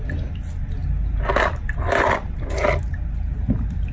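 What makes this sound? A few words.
wet plush toy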